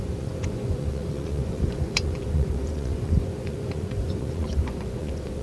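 Wind rumbling on the microphone of a camera mounted on a plastic kayak, with small clicks and ticks of water lapping against the hull and a faint steady hum underneath.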